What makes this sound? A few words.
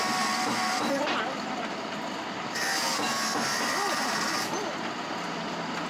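screwdriver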